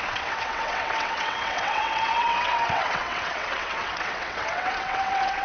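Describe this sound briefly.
A large seated audience applauding steadily, with a few long held calls over the clapping.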